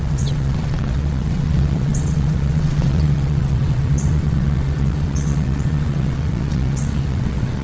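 Short high chirps repeated about every second and a half, most likely from the house sparrows at the food pile, over a steady low hum.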